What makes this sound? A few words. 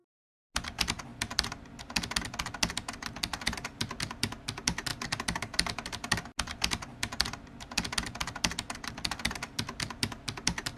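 clicking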